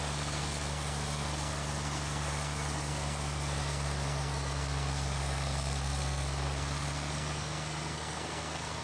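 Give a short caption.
Sawmill band saw running, a steady low drone with a hiss above it as a large block of wood is fed through.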